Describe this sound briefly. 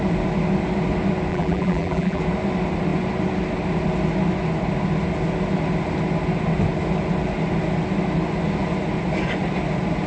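Steady airliner cabin noise during taxi: jet engines and air-conditioning humming.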